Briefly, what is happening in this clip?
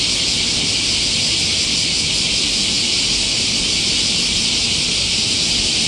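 Steady high-pitched hiss of outdoor mudflat ambience, unchanging throughout.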